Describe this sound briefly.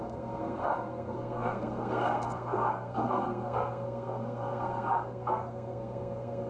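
Soundtrack of a film played back through loudspeakers in a room, muffled and indistinct, with irregular short sounds over a steady low electrical hum.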